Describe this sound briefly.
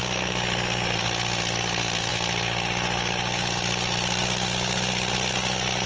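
Farmtrac 6055 tractor's diesel engine running steadily under heavy load as it drags two harrows through sandy ground.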